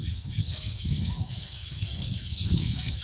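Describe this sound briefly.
Birds chirping and calling in the trees, many short high calls.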